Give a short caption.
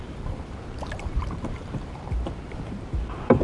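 Small waves from a strong wind slapping against the hull of a small fishing boat.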